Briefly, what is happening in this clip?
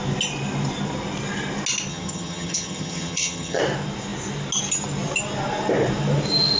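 A metal spoon clinking and scraping against a china bowl while canned fruit pieces are scooped out: irregular sharp clinks.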